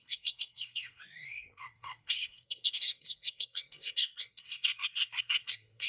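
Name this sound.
shrike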